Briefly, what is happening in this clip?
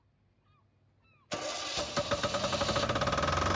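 Key-start, air-cooled single-cylinder diesel generator.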